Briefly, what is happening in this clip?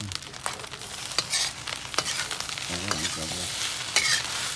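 Fried rice sizzling in a hot wok, with soy sauce just added, while a metal utensil stirs and tosses it, scraping and clicking against the pan.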